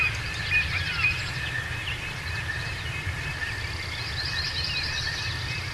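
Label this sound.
birds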